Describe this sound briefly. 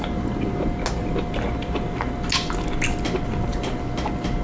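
Close-up eating sounds: king crab leg shell clicking and cracking as it is bitten and the meat is picked out with a fork, with wet chewing in between. A few sharp clicks stand out.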